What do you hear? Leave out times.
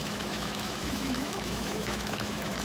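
Pot of water at a rolling boil, bubbling faintly.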